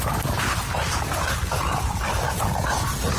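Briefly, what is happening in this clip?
A litter of American bully puppies scuffling with an adult dog, letting out many short whimpers and yelps as they bite at him.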